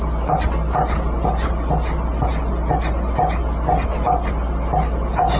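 Chef's knife striking a wooden cutting board in an even rhythm, about two cuts a second, as soaked rock tripe mushroom is cut into thin strips. A low steady hum lies underneath.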